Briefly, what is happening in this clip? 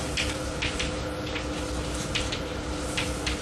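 Steady hum and hiss of an old lecture cassette recording.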